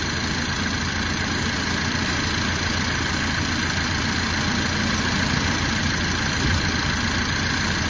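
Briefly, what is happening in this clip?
Honda car engine idling steadily, heard in the open engine bay.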